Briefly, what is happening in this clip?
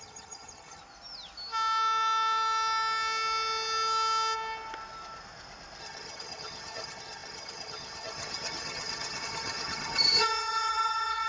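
WDG-3A ALCo diesel locomotive sounding its horn in three long, steady blasts as it approaches with a passenger train.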